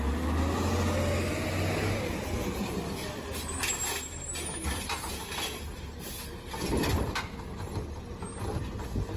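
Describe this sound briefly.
Natural-gas CCC refuse truck with a Heil Rapid Rail automated side-loader arm running, its engine revving up and down in pitch as it drives the hydraulics to lift and dump carts.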